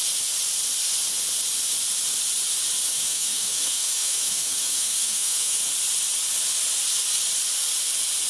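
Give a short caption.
Longevity FORCECUT 42i air plasma cutter, set at 40 amps, cutting through 1-inch steel with its hand torch, at the machine's 1-inch sever rating: a steady high hiss of the plasma arc and air jet, unbroken and even in level throughout.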